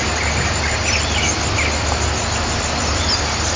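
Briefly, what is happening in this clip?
Forest ambience: a steady high-pitched insect trill with scattered short bird chirps.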